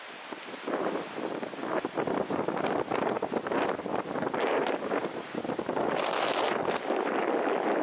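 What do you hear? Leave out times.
Wind gusting across the camera microphone.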